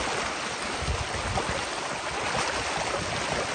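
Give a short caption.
Water rushing steadily through a breach torn in a beaver dam, the pent-up pond draining through the gap, with a few low thumps.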